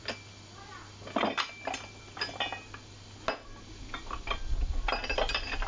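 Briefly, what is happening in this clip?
Steel engine-stand bracket, bolts and washers clinking and tapping against each other and the engine's alloy crankcase as the bracket is fitted by hand.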